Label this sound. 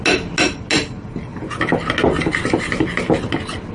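spoon and bowl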